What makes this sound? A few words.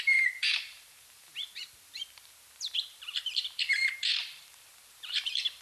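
animals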